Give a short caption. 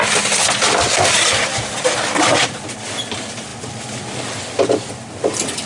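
A mattress being hauled off a metal bed frame and tipped on its side: irregular rustling of the fabric cover and bedding, with scattered knocks and bumps.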